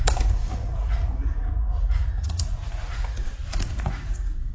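Computer keyboard being typed on: a handful of separate, unevenly spaced key clicks over a steady low hum.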